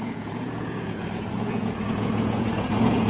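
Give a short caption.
Drag-race Mustang's engine revving high during a burnout, its pitch climbing and falling.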